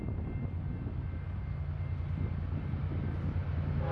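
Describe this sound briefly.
BNSF freight train's GE diesel locomotives approaching and passing.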